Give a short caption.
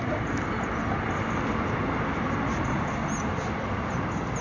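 German Shepherd puppies giving a few faint short squeaks and whimpers over a steady outdoor hiss.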